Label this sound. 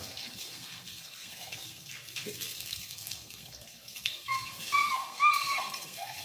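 dog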